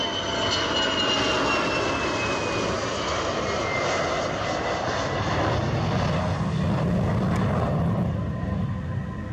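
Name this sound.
jet engine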